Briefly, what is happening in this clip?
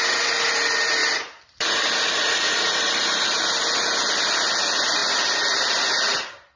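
Corded electric hedge trimmer running at full speed with a steady whine as it trims a tall conifer.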